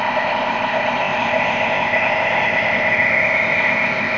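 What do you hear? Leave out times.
Tamiya 1/14 Scania R620 radio-controlled truck driving slowly.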